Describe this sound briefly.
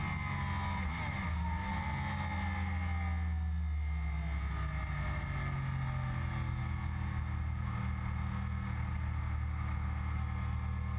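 Onboard sound of a 2009 Yamaha R1's crossplane inline-four engine ridden hard on track.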